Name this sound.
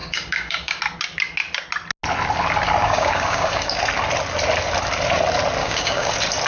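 frying eggs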